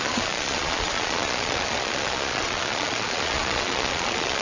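Steady rushing of whitewater river rapids.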